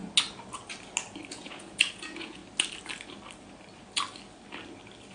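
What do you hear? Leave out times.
Close-miked eating sounds: scattered lip smacks and chewing clicks as a person picks meat off catfish head bones with her fingers.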